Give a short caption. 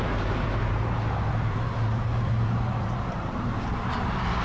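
A vehicle engine running steadily at idle, heard as a low, even hum.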